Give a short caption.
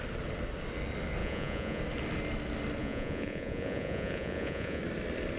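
Two-stroke motorcycle engines running at a steady cruise in a group ride, the nearest engine's pitch drifting slightly up and down, with wind rushing over the helmet-mounted microphone.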